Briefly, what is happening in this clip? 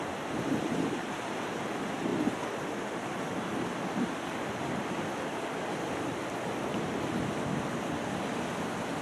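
Harbour wind and water ambience, with wind buffeting the microphone.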